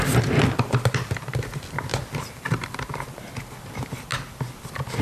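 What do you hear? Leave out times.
A hex key screwing a bolt down into the plastic Rotax battery box cover: irregular light clicks and taps of the tool and the plastic parts.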